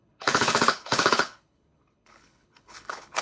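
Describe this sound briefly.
G&G ARP 556 2.0 airsoft electric gun (AEG) firing full-auto bursts, its gearbox cycling very fast.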